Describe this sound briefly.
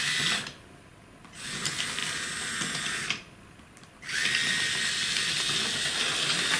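Small electric motor of a battery-powered toy train running with a high whine, in three spells.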